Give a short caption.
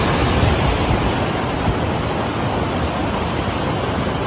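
Steady rush of fast-flowing river water running over rocks.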